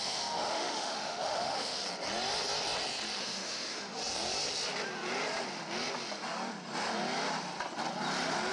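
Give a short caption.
Tuff truck's engine, loud and revving hard, its pitch rising and falling again and again as the throttle is worked on a dirt obstacle course.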